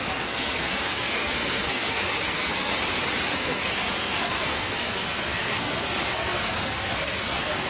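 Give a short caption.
A steady rush of running water, even and unbroken.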